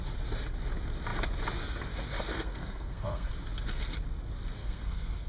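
Sleeping bag and bedding rustling as a person shifts and sits up, with a few light clicks, over a steady low rumble. A short "oh" comes a little past halfway.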